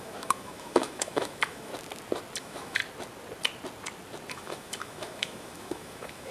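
A person chewing a long green grape, heard up close: quiet, irregular crunches and mouth clicks, the sharpest about a second in.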